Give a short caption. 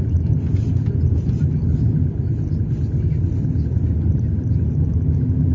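Car driving slowly on a snow-covered road, heard from inside: a steady low rumble of engine and tyres.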